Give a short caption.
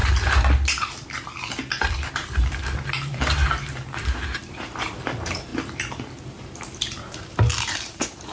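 A person eating fried chicken.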